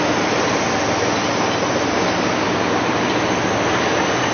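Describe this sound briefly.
Steady rushing wash of water from a passing container ship, its bow wave and wake breaking along the hull.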